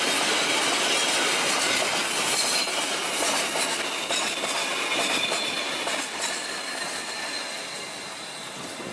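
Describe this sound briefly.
Fuel tank wagons of a freight train rolling past close by.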